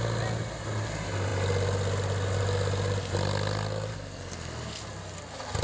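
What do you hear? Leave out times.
HMT farm tractor's diesel engine working under the heavy load of a piled sugarcane trailer. It runs steadily for most of the time.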